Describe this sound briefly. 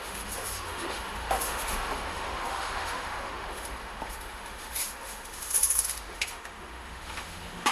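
Keys and shop doors being worked while the shop is locked up: scattered clicks and clanks over a steady low rumble of handling noise on a body-worn camera.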